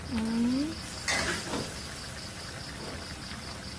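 Wet boiled instant noodles dropped into a wok of hot oil: a sudden splash about a second in that turns into a brief sizzle and fades. Just before it, a short rising cry.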